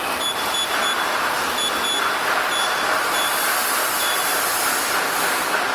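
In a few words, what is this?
keypad beep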